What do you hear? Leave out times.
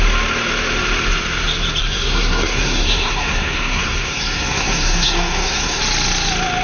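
Go-kart being driven hard around an indoor track, its engine note rising and falling over and over as the driver lifts off and accelerates through the corners.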